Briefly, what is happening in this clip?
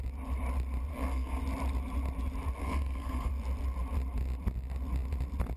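Steady, muffled rumble of wind and wet-road noise heard through a sealed waterproof camera housing on a racing bicycle moving at speed. Its texture changes abruptly a few times.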